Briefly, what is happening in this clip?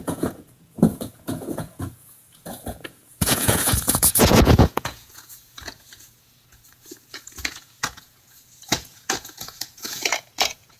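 Plastic DVD cases being handled and set down on carpet: scattered clicks and knocks.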